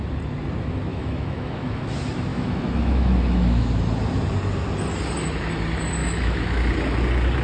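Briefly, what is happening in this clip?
Street traffic.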